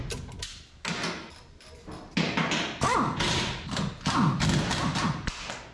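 Metal clunks, clicks and taps from work on a car's front wheel hub and suspension, with stretches of an air impact wrench rattling near the middle.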